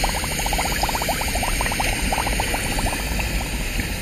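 Limelight rig running its hydrogen-and-oxygen flame on the lime: a faint steady hiss under a quick, even run of small pops, about a dozen a second.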